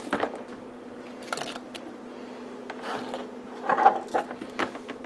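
Diced apple pieces pushed across a cutting board by hand and dropped into a mixing bowl of shredded chicken: scattered light taps, knocks and scrapes in short clusters, over a faint steady hum.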